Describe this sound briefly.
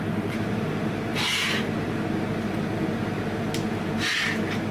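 Hands pressing and rubbing thin plastic film down onto a clear acrylic frame.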